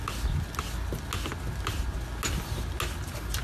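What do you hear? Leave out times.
Hands twisting and tightening a plastic 1-inch PVC union on a sprinkler riser pipe: scattered light clicks and rubbing.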